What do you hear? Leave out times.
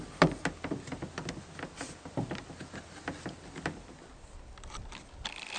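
Hard plastic clicks and knocks as PVC pipe fittings are pushed and twisted together by hand.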